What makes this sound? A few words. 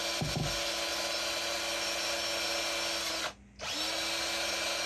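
cordless drill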